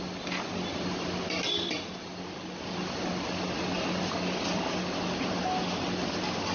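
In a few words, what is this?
dishes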